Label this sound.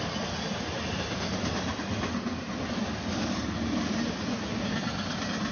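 freight train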